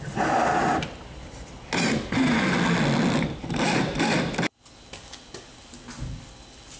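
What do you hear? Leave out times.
Power drill with a 25/64-inch bit running in short bursts as it bores into a particleboard panel, its pitch falling as it winds down after one burst.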